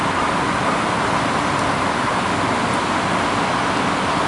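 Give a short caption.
Steady outdoor background noise: an even low rumble with a faint steady high tone, no distinct events.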